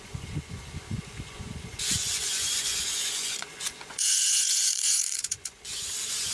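Fishing reel clicking and ratcheting as a hooked fish is fought. About four seconds in comes a loud, high buzz lasting a second and a half, the drag giving line as the fish pulls.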